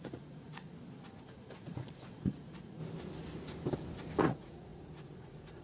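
Scattered light clicks and knocks of hands and tools handling laptop parts during disassembly, the loudest about four and a half seconds in, over a low steady hum.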